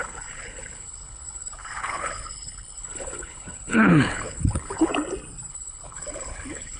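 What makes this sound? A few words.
wading footsteps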